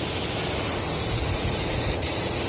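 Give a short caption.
Iwata paint spray gun spraying base coat.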